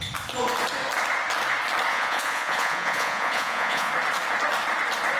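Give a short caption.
Table tennis balls clicking sharply off bats and tables during rallies, from more than one table at once, in a hall. Two long stretches of loud, even noise sit beneath the clicks.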